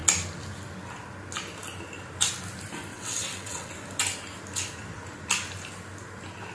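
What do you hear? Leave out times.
Close-up mukbang eating sounds of a person eating chicken adobo by hand: wet chewing, lip smacking and finger sucking, heard as many irregular sharp clicks.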